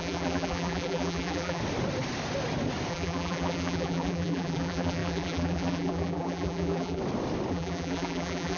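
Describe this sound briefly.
Steady rush of wind and water from a boat moving across open sea.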